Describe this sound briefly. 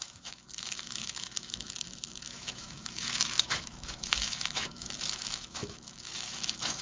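Floam slime, slime packed with small foam beads, being squeezed, stretched and pressed by hand, giving a dense, irregular crunchy crackling with frequent sharper crackles.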